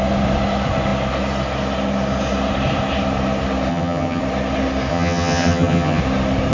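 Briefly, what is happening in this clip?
Diesel-electric locomotive DBR1254 running with a steady low engine drone as it hauls a passenger excursion train slowly across a viaduct.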